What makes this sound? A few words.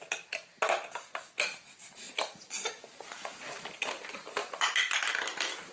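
plastic toy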